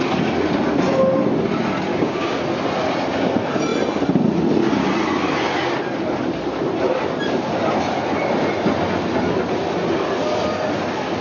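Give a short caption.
Long freight train of covered hopper wagons rolling steadily past, its wheels running loudly on the rails. A few brief high-pitched wheel squeals cut in.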